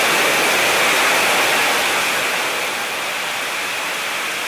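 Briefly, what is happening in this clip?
Jet engine running on a test stand.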